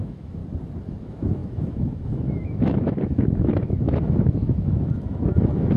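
Wind buffeting the camera microphone, a low rumble that grows louder about two and a half seconds in.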